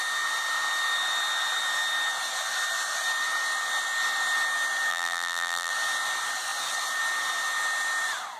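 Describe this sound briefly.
Handheld hair dryer switched on, its motor whine climbing quickly to a steady high pitch over a rush of blown air.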